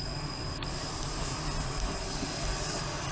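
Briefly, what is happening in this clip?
Hyundai Solaris driving, heard from inside the cabin: a steady low rumble of engine and road noise.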